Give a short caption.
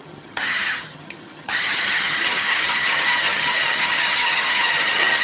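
Electric hand whisk running with a steady whine, whisking honey and propolis into a custard-thick mix of melted beeswax and olive oil to make propolis cream.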